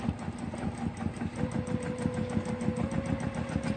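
Juki TL-2010Q straight-stitch sewing machine running steadily during free-motion quilting with the feed dogs dropped: the needle strokes in a fast, even rhythm. A motor whine comes in about one and a half seconds in and rises slightly in pitch near the end as the machine speeds up.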